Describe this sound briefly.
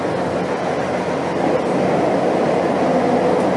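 Madrid Metro Line 1 train running through a tunnel.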